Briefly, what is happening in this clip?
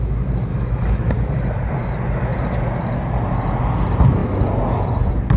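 A basketball bouncing on a concrete court.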